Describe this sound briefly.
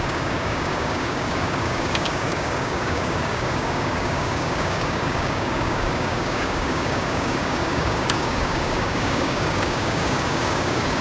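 Steady wind rumble on the microphone over water rushing around a canoe.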